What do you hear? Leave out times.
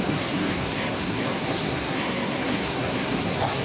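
Shallow mountain stream rushing and splashing over rocks, a steady full sound of running water.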